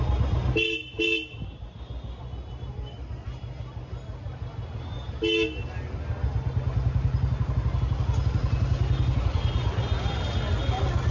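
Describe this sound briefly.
Vehicle horn toots on a busy street.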